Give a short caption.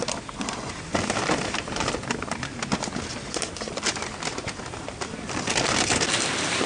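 Paper sheets rustling and crinkling as fruit crates are lined and packed, with scattered light clicks and rustles of handling.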